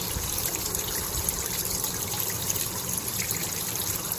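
Steady background trickle of running water, with no other event standing out.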